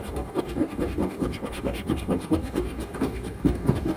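A large coin scraping the coating off a paper lottery scratch-off ticket in quick, even, back-and-forth strokes, several a second.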